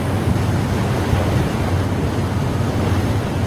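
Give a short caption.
Steady rushing noise of wind and sea, with a low hum underneath.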